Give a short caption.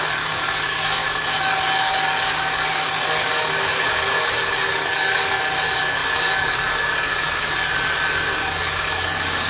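Power saw running at high speed, cutting through corrugated metal sheet, with a steady engine note.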